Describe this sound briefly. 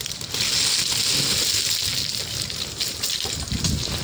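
Hiking boots crunching and skidding on a steep track of loose gravel and stones.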